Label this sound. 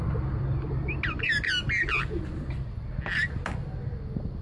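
parakeet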